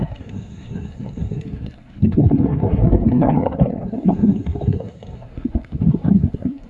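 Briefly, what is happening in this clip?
Scuba diver breathing through a regulator underwater.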